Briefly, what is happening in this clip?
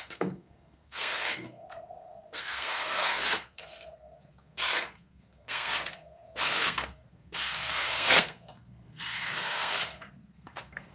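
Freshly sharpened Chinese cleaver slicing through a sheet of paper in about eight separate hissing strokes: a paper-cutting test of the new edge's sharpness.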